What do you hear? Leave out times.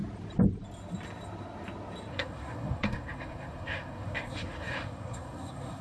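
Cat playing with toys on a wooden floor: a few knocks.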